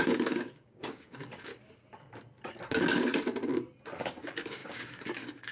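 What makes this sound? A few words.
jar lids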